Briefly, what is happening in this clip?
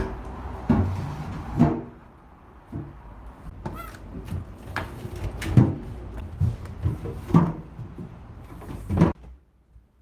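Freezer door and plastic freezer drawers of a new Iris Ohyama refrigerator being opened and handled: a series of knocks, thumps and plastic clicks.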